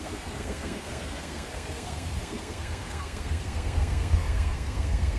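Heavy rain and floodwater flowing across a road, a steady noisy hiss with a low uneven rumble underneath, a little louder about three and a half seconds in.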